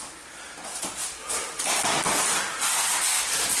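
Grapplers' feet and bodies scuffing, shuffling and rubbing on foam mats and against each other's clothing as they wrestle standing, with louder scuffs about halfway through.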